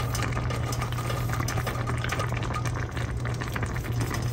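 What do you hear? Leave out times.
Spaghetti simmering in a brothy tomato sauce in an enamelled cast-iron pot, stirred and tossed with wooden chopsticks, with scattered soft clicks of the chopsticks against the pot. A steady low hum runs underneath.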